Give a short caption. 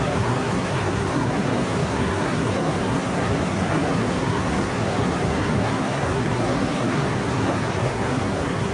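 San Marcos River water rushing over a low rock-ledge waterfall and churning into white water below: a steady, even rush with no let-up.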